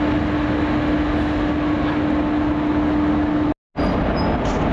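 Electric locomotive standing while it is uncoupled from the train, giving a loud, steady mechanical noise with a steady hum. The sound cuts out for a moment about three and a half seconds in; after that the hum is gone and the steady noise goes on.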